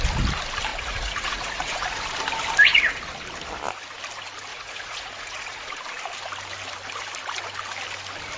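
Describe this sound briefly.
Outdoor ambience of small birds chirping in short high calls over a steady rushing hiss.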